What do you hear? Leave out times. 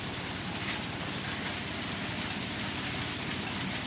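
Hasatsan H 130 hazelnut harvester running steadily under its own engine while collecting in-shell hazelnuts into a burlap sack.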